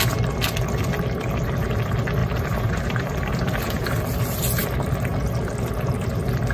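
Daikon and fried tofu simmering in seasoned broth in a frying pan under a kitchen-paper drop lid: steady bubbling with small crackles. The wet paper lid rustles as it is pressed down and then peeled back off the pan, and the high hiss drops away near the end.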